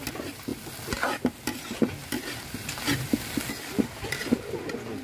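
Metal ladle scraping and knocking against a large wok in short, irregular strokes as boiled mung beans and pork are stirred and sautéed, with the food sizzling in hot oil. Near the end, water is poured into the wok.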